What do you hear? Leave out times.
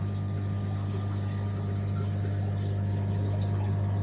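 Steady hum of a sumped aquarium's pump, with an octave line above it, under the continuous sound of water running and trickling through the tank's circulation. A few faint clicks come through the water noise.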